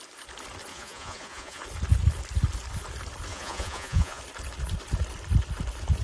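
Wind buffeting the microphone in irregular low gusts from about two seconds in, over a faint steady rushing hiss.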